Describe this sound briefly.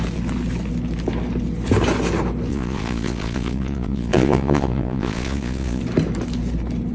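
Hands crushing lumps of reformed chalk into loose chalk powder: soft crunches in separate bursts.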